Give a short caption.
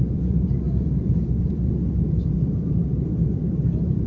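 Steady cabin noise inside an airliner on approach: a low, even rumble of the jet engines and airflow, heard through the fuselage.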